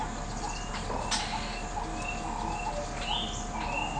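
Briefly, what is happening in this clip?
Bush ambience.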